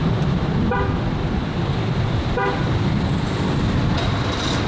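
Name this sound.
car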